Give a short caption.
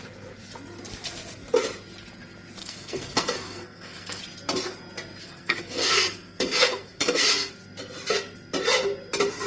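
Steady running-water hiss with a low hum.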